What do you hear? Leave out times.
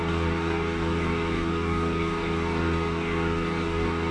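Kolb Firestar II ultralight's pusher engine running steadily at cruise power in flight, heard from the cockpit, with an unchanging pitch.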